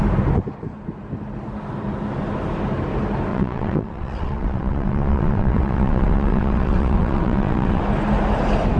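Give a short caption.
Steady road and wind noise inside a moving car, with a low steady hum underneath.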